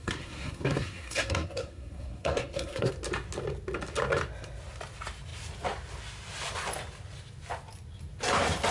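Scattered knocks and clatters, with a louder, briefer noisy burst near the end.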